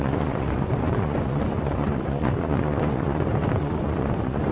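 Wind buffeting the microphone over the steady rumble of a passenger train running at speed, heard from a carriage window.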